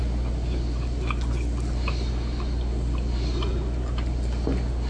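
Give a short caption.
A person biting into and chewing a baked cheese danish, a faint scatter of small crackles and mouth clicks, over a steady low hum.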